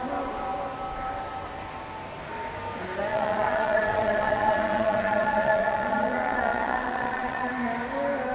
Bath Island, Karachi, Pakistan - Evening Azhan and Birds on the roof of the guest house
Evening Azhan and Birds on the roof of a guest house in Bath Island, Karachi.
Recorded using a Zoom H4N
13 October 2015